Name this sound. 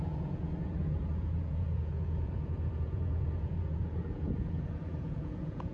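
excavator engine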